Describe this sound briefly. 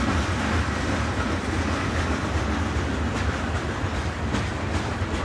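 Long freight train of covered hopper cars rolling past, the steady rumble of wheels and cars on the rails.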